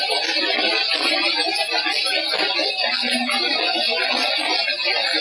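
Forest field recording: irregular sharp clicks and snaps, a few a second, over a dense crackling, murmuring background and a steady high hiss.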